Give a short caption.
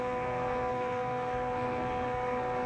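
Maxi Swift RC flying wing's motor and propeller whining steadily, heard from the onboard camera.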